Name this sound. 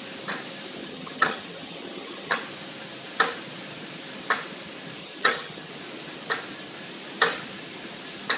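pendulum clock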